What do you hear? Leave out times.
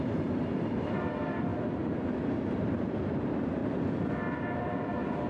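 Diesel freight locomotive's air horn sounding a chord in a series of long and short blasts, over the steady rumble and clatter of freight cars rolling on the rails.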